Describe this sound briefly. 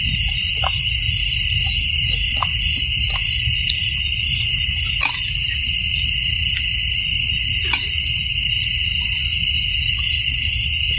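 Night insect chorus of crickets, a steady high-pitched trilling, over a low rumble.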